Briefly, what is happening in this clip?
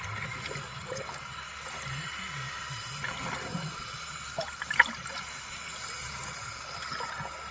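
Water sloshing and gurgling against a boat hull as a battery-powered rotating hull-cleaning brush scrubs it.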